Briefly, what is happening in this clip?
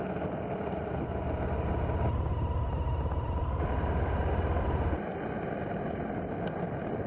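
Motorcycle engine running under way with wind noise on the microphone.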